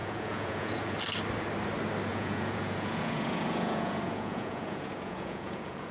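A single-lens reflex camera shutter fires once, a short sharp click about half a second in, over the steady rumble of the approaching train hauled by three GM class 34 diesel locomotives.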